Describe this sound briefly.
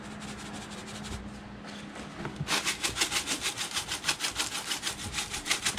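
Spice shaker jar being shaken over a roast, the dry seasoning rattling out in fast, rhythmic scratchy strokes. There are two runs of shaking.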